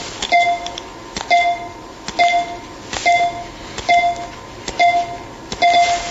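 PulStar computerized chiropractic adjusting instrument running its spinal analysis: a sharp click followed by a short beep, eight times at a steady pace of a little more than one a second.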